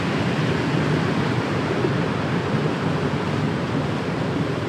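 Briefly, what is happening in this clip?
Athabasca Falls roaring as the whole river is forced through a narrow rock gorge.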